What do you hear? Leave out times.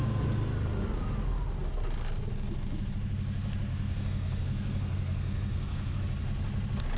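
CFMOTO ZForce 800 side-by-side engine running, heard from inside the cab as the machine moves off: a steady low rumble, with a fainter whine above it that rises and falls in pitch a few times mid-way.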